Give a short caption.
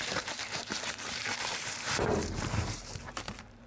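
Bubble wrap crinkling and rustling as a folding knife is handled and unwrapped from it, along with handling of its cardboard box.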